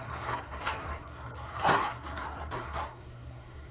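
A few soft scraping and rustling handling noises, the loudest about two seconds in, over a steady low electrical hum.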